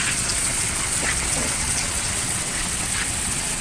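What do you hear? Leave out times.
A steady high hiss runs throughout, with a few faint clicks.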